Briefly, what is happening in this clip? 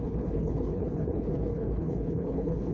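Steady low rumble of an Airbus A321-231 in flight, heard inside the passenger cabin: the drone of its IAE V2500 turbofan engines mixed with airflow over the fuselage.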